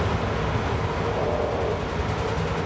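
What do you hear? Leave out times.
Train running at speed, heard from inside the driver's cab: steady running noise with a constant hum.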